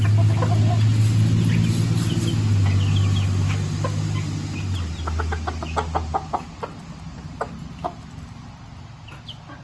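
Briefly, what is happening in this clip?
Silkie chickens clucking.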